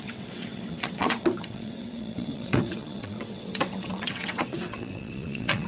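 Scattered sharp knocks and rattles as a wet cast net and its sinkers are gathered and handled against a small boat's hull, over a steady low engine hum.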